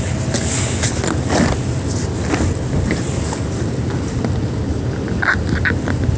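Scattered light clicks and crunches from someone walking and handling a phone, over a steady low outdoor rumble, with a sharper click about five and a half seconds in.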